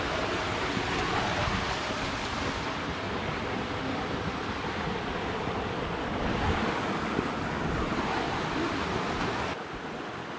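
Rushing water of a small waterfall in a mountain stream, a steady loud hiss that swells a little at times and drops slightly in level about nine and a half seconds in.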